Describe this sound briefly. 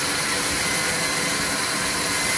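Sawmill saw running steadily: a constant mechanical hum with a strong, even hiss over it.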